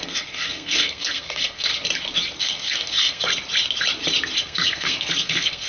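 A metal whisk stirring an oil-and-vinegar salad dressing in a glass bowl: rapid, continuous clinking and ticking of the wires against the glass.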